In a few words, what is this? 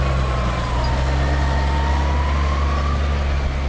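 diesel engine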